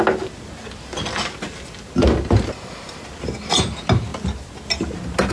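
A few light metallic knocks and clicks as an alternator is taken apart on a workbench, its case bolts out and the two halves of the housing pulled apart, with a quick run of small ticks near the end.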